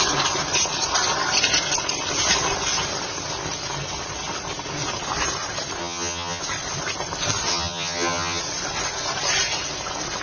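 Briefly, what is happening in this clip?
Coconut-milk sauce simmering and bubbling in a stainless steel wok, with a silicone spatula stirring and tapping against the pan.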